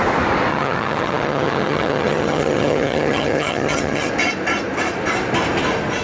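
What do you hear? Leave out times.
Vintage PCC streetcars running on street track among traffic, steel wheels rolling on the rails.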